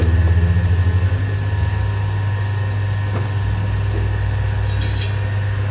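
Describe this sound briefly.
Electric motor of a stainless-steel circular-blade chicken-cutting machine running steadily with a low hum.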